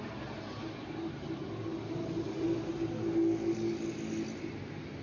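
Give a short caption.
Steady road-traffic noise from a busy multi-lane road.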